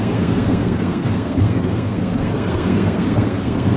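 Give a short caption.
Steady rushing wind noise on the microphone.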